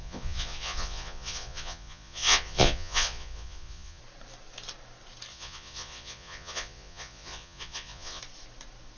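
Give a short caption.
Foil trading card pack wrapper (Panini Select UFC) being torn open and crinkled by hand.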